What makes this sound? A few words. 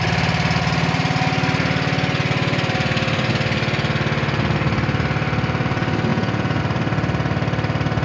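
boat engine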